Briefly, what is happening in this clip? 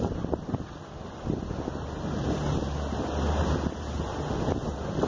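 Wind rushing over the microphone, with a steady low rumble underneath.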